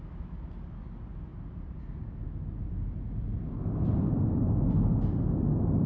Freight Train From Under the Bridge - 30 Peter Hughes Dr, Fremantle WA 6160, Australia - Freight Train Under The Bridge
This is a fairly amateur recording, but it is one Ive been trying to get for a couple of weeks now.
The sound under the bridge when a freight train comes past is quite other-worldly, and very different from the passenger train. I have tried to capture this many times, but the timing is awkward as I need to cycle quickly from work to catch this particular freight train. Sometimes I'm too late, sometimes I'm early and I leave before its arrived.
What I love about it is how quickly the sound attacks after a very feint and relatively long build-up. The locomotive is quite loud, and the following carriages are relatively quieter. However, the sound just vanishes as quickly as it attacks when it leaves the bridge and leaves you in a relative silence.
The bridge underneath is an interesting shape - I will take a photo of it and add it to this description.
zoom h2n surround mode. zoom windjammer. ATH-Mx40 headphones.
30 November 2017, ~18:00